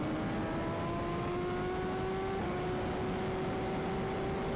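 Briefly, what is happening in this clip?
Superbike engine running at a steady highway cruise, its pitch rising and falling gently with the throttle, over a constant rush of wind noise.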